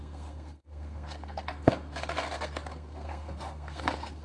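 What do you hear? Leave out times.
Hands handling a cardboard product box, its foam insert and packed accessories: scraping, rustling and sharp clicks as parts are lifted out and a cable is pulled free, over a steady low hum.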